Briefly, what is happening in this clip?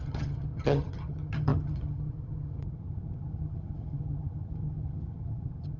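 Elevator with sliding doors.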